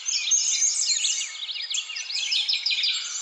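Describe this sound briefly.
A chorus of songbirds.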